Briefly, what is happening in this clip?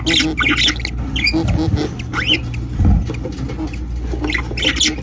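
Budgerigar hen chirping and chattering in short bursts while she shuffles about on wood shavings in a nest box, with scattered scratchy rustles and clicks.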